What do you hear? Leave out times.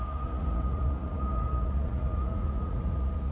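Heavy rotator tow truck's diesel engine running steadily at work.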